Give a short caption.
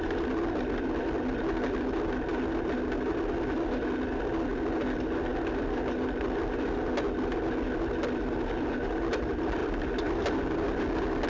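A small engine running steadily, loud and close, mixed with road and wind noise, with a few faint knocks from bumps.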